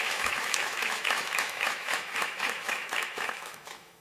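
A small audience applauding, with individual claps standing out. The applause dies away about three and a half seconds in, leaving a faint steady hum.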